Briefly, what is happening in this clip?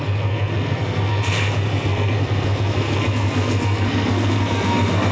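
Diesel freight locomotives passing close by: a steady low engine drone over the loud rumble of the train rolling on the rails.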